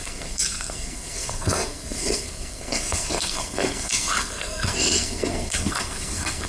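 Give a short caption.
Close eating sounds: a person chewing and smacking mouthfuls of rice and fish curry, with fingers working the rice against a steel plate, in irregular short clicks and taps.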